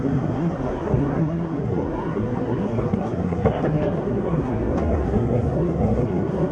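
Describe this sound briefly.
Keifuku Mobo 600 tram running.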